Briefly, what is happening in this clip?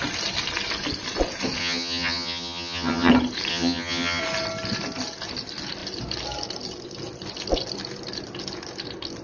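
Hot mustard oil sizzling in a frying pan as fried fish pieces are lifted out with a wooden spatula, with a few knocks of the spatula against the pan.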